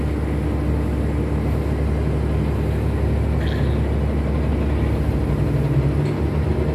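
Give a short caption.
NefAZ 5299 city bus heard from inside the passenger cabin while under way: a steady low engine drone that shifts in pitch a few times.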